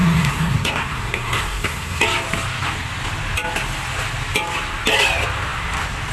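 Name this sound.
wok stirring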